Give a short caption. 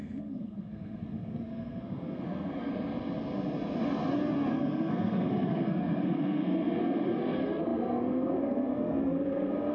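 Several racing sport-bike engines revving hard together, their overlapping notes sweeping up and down in pitch as the pack accelerates and passes.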